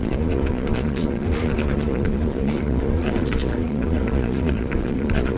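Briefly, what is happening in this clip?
Pen scratching on paper in quick short strokes as a line of words is handwritten, faint, over a steady low hum.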